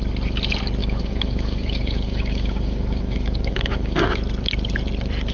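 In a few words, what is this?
water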